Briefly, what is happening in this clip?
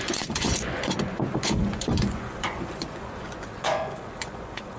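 A single hunting-rifle shot that cracks out at once and trails off as it echoes, fired at a roe buck.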